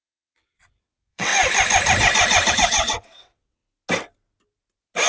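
BMW K100 inline-four being cranked over on its electric starter in two bursts of about two seconds each, a rapid even chug of about five or six beats a second, without firing. It is turned over so that an inline spark tester on one plug lead can show whether that cylinder gets spark. A brief knock comes between the two bursts.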